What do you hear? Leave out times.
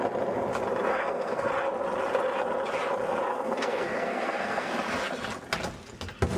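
Skateboard wheels rolling on rough asphalt.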